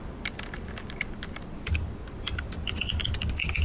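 Computer keyboard typing: scattered key clicks, coming quicker in the second half.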